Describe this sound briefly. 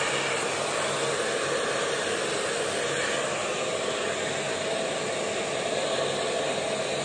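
Handheld hair dryer blowing steadily, drying damp, freshly rinsed hair.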